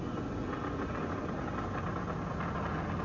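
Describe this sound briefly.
Falcon 9 Block 5 rocket's nine first-stage Merlin engines firing in flight during ascent. It is a steady, unbroken noise, heaviest in the low range.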